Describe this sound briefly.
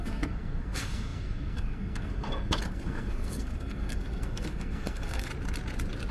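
Steady low rumble of street traffic with scattered clicks and knocks from a vending machine and its clear plastic pickup flap being pushed open.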